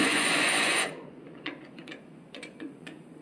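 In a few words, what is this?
power ratchet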